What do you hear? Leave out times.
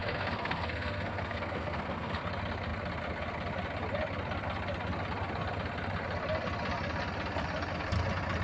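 New Holland 3230 tractor's three-cylinder diesel engine running steadily while the tractor works in deep mud on cage wheels.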